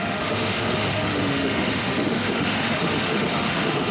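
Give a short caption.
Passenger express train hauled by a GEU-40 diesel-electric locomotive running through a station at high speed.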